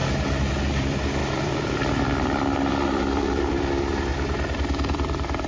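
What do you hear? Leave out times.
Helicopter running close by: a loud, steady rotor thrum with a fast chop in the bass, shifting abruptly in tone a few times.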